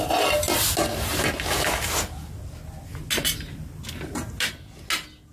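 Metal lid clattering and scraping as it comes off an aluminium rice pot. Then a steel serving spoon scooping rice and tapping against a steel plate, several sharp separate clinks.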